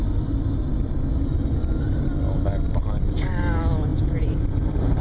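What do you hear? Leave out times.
Steady low rumble of a car driving along the road, the road and engine noise heard from inside the cabin.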